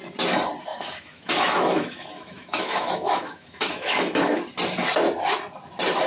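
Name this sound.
pot stirring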